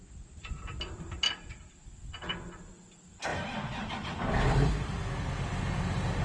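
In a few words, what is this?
tractor engine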